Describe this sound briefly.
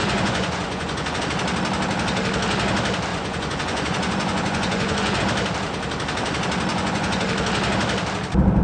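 Sea water splashing and churning against a wooden fishing boat's hull as a hooked tiger shark thrashes alongside.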